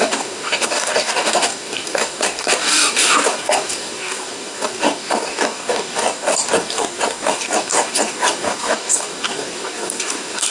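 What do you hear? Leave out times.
Close-miked gum chewing, with wet smacks and clicks coming in quick runs, mixed with fingernails and a fine-tooth lice comb scratching through a mannequin's hair and scalp.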